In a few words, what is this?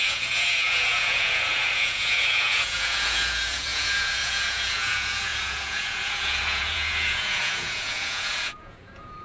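hand tools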